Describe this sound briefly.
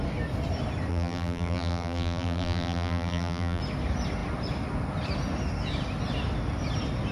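Many birds chirping with short, quick notes over a steady low outdoor background noise.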